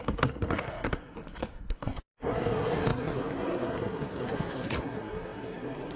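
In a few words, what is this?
cables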